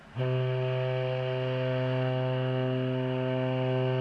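The cruise ferry Amorella's ship horn sounding a warning signal: a single long, low, steady blast that starts suddenly about half a second in.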